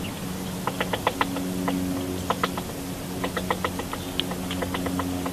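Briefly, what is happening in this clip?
Woodpecker hammering on a tree branch while foraging for insects.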